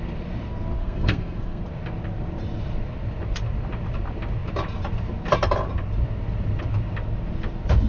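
John Deere tractor's engine running as it drives, heard from inside the cab as a steady low rumble. A few short knocks and rattles sound over it, with a denser clatter about five seconds in.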